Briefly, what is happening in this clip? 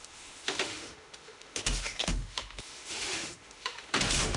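BMX bike and rider landing and crashing on a skatepark ramp: several heavy thuds, with the clatter of the bike hitting the ramp and tyres scraping between them.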